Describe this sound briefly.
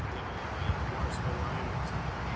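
Steady low hum of an Amtrak Pacific Surfliner train idling at the platform, its diesel engine running.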